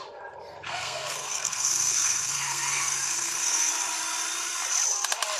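Small electric motors of an RC excavator whining steadily as it works its arm and bucket in loose dirt, with a few sharp clicks a little past halfway.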